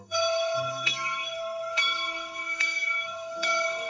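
Steam locomotive bell ringing in steady strokes a little under a second apart, each stroke ringing on and overlapping the next.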